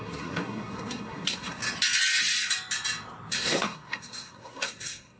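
Loose steel bicycle chain clinking and rattling as it is handled, just after being split with a chain breaker tool. It is an irregular run of metallic clinks, with a brief rattle about two seconds in.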